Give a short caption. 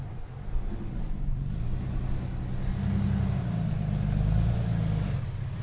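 Engines revving up and down under load as a yellow Jeep Cherokee pulls a stuck pickup and trailer through soft sand on a tow strap.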